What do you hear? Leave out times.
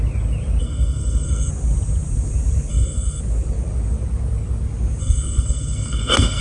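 Low wind rumble on the microphone with birds chirping.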